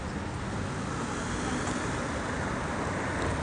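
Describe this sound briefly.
Splash-pad water jets spraying with a steady hiss.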